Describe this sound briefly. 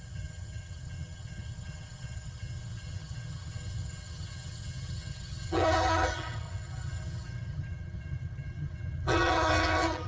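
Approaching TasRail TR-class diesel locomotives sounding their multi-note horn.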